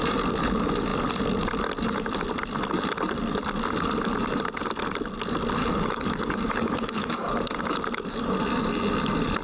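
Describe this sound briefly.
Mountain bike rolling along a dirt forest trail, heard through a camera mounted on the bike: a steady rumble of knobby tyres on the ground and vibration of the bike and mount.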